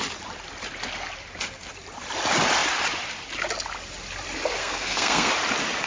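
Small sea waves washing onto the shore, with two surges of water about two and a half seconds apart.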